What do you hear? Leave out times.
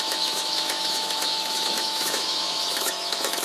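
A crowd of day-old chicks peeping together in a dense, high chorus, over a steady machine hum, with scattered light clicks from handling.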